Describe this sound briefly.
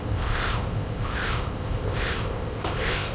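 Rubber grooming glove brushing a cat's fur.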